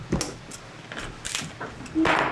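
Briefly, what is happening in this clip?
Cooked Dungeness crab shell being cracked and snapped apart by hand: a quick series of sharp clicks and crunches.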